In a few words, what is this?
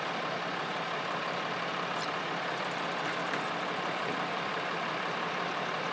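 fire engine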